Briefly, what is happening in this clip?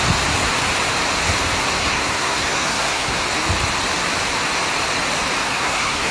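Heavy monsoon rain falling in a steady hiss.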